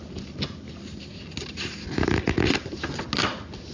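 Pages of a large hardcover picture book being turned and handled: a series of short paper rustles and soft clicks, the loudest about halfway through.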